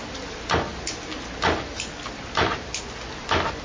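Four evenly spaced scraping strokes, just under a second apart, from work on handmade fish cakes.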